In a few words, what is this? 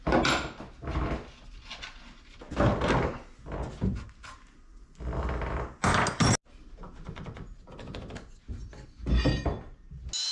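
drill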